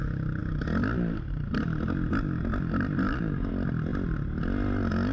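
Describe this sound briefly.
Race ATV engine revving hard, its pitch rising and falling over and over with throttle and gear changes as the quad is ridden over a rough dirt trail.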